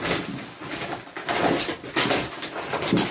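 Rustling and crinkling of plastic food packaging and a shopping bag being handled, in irregular bursts.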